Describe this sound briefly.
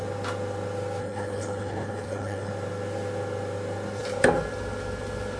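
Myford lathe running with a steady hum.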